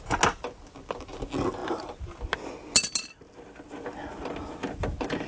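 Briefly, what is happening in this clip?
Screwdriver backing out the latch screws on a car door's edge: scattered small metal clicks and scrapes of the tool and screws.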